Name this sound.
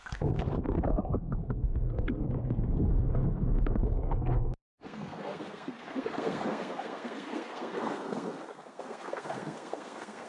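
stream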